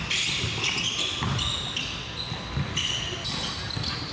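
Basketball game sounds on a hardwood gym floor: the ball bouncing and sneakers squeaking in short high spells, with players' voices.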